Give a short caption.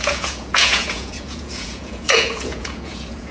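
A roll of plastic film being slid onto the holder's metal rod and pushed into its plastic end holders: a series of short knocks, clicks and scrapes.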